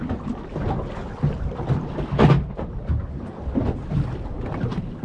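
Wind buffeting the microphone and water moving against a small boat's hull on a choppy sea, with one sharp knock about halfway through.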